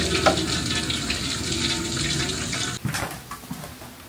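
Heavy rain falling in a storm, a steady hiss that cuts off suddenly about three seconds in, followed by a few faint clicks.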